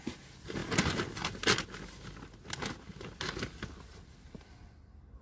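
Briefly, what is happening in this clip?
Plastic bags and clothing rustling and crinkling in irregular bursts as items are rummaged through and moved about, over a low steady rumble.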